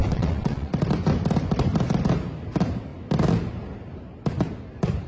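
Aerial fireworks finale: a rapid barrage of shell bursts and crackle for about two seconds. It thins to one heavier boom with a long rolling tail, then a few scattered bangs fading away.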